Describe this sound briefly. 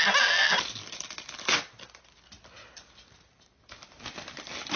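A child's high squealing laugh in rising, wavering glides.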